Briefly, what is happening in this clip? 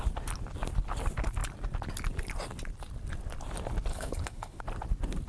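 Close-miked mukbang eating: wet chewing and lip-smacking of a mouthful of saucy chicken, a dense run of sharp wet clicks and squelches, with bites into a sauce-coated chicken piece.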